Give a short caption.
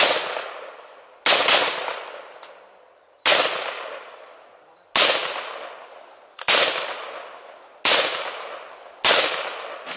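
Rifle gunfire.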